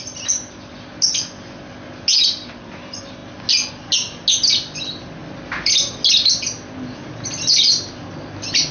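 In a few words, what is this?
lovebird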